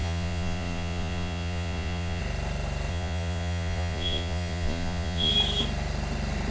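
A small engine running steadily, a low even drone, with two short high-pitched tones a little past the middle.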